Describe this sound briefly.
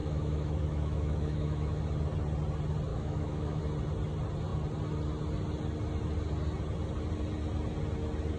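Cessna 152's four-cylinder Lycoming engine and propeller droning steadily in cruise flight, heard inside the cabin.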